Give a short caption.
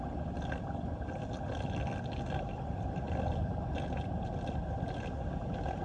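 Floodwater draining down a cleared storm drain through a whirlpool: a steady rushing gurgle with faint scattered splashy ticks. The flow shows the drain is now unclogged.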